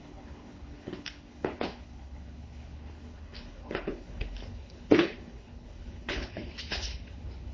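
Kittens jumping and landing on a wooden floor: irregular thumps and taps, about eight in all, with the loudest a little before two-thirds of the way through.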